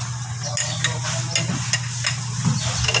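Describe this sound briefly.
Scattered metallic clicks and taps of a wrench working the nuts on a truck engine's fan clutch, over a steady low hum and a faint hiss.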